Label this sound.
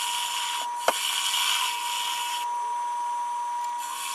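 wood lathe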